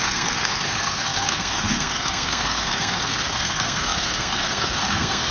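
Water of the Barcaccia fountain splashing steadily into its stone basin.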